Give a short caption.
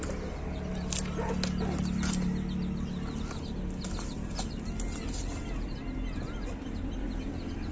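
A hen clucking softly as she forages, with her newly hatched chicks peeping in short, high chirps around her.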